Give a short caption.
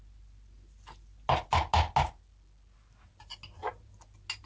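Stone pestle pounding curry paste in a stone mortar: four quick heavy strikes.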